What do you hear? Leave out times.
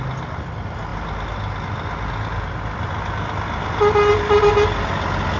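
Diesel engines of heavy truck tractor units rumbling as they pull slowly past in a line, with air horns sounded several times.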